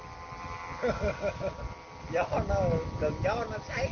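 Voices talking at a distance over a low wind rumble on the microphone.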